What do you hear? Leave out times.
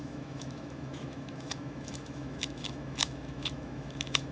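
A plastic honeycomb case handled in plastic-gloved hands: scattered sharp clicks and crinkles.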